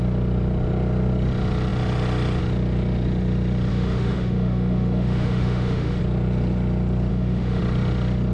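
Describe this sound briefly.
Yamaha 3 hp outboard motor running steadily at cruising throttle, pushing a small inflatable kayak, its pitch holding level.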